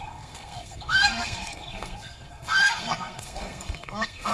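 Domestic geese honking: two loud honks about a second and about three seconds in, then a few quieter calls near the end.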